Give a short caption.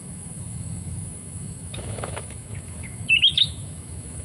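Sooty-headed bulbul (kutilang) calling in separate bursts.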